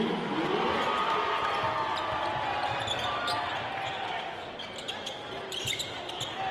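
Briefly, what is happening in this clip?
Basketball game sound in a gymnasium: a ball bouncing on the hardwood court amid a crowd's voices.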